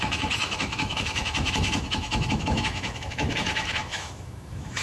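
Fast, rhythmic hand-tool strokes on the engine block, about ten a second, stopping about four seconds in, with a single click near the end.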